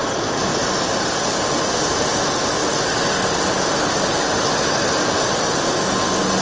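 CNC milling machine cutting a metal part under flood coolant: a steady, even mix of spindle and cutting noise with the hiss of coolant spray, and a faint steady whine in it.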